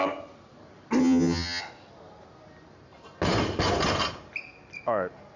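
A man's two short strained grunts during a barbell deadlift. About three and a half seconds in, the loaded barbell is set down on the lifting platform with a thud and a clatter of plates, followed by another brief grunt.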